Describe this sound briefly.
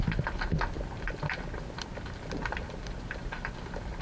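Underwater ambience picked up by a camera underwater: faint, irregular clicks and crackles.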